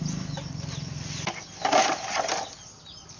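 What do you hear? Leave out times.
Leaves and stems rustling and cracking as banana-grove undergrowth is pushed through and hacked with a machete-like blade, in many short sharp strokes. A steady high whine runs throughout.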